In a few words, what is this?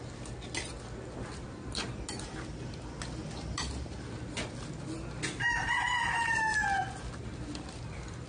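rooster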